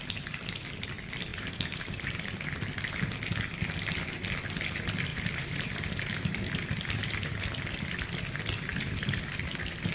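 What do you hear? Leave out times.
A Slovenian choir imitating a rainstorm with body percussion, the rubbing, snapping and patting of many hands, building gradually from a faint patter to a dense hiss. It is heard played back over the hall's speakers.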